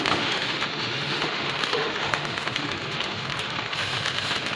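Oil sizzling in a frying pan, with steady fine crackling, as semolina-and-potato pieces shallow-fry with onions and tempering.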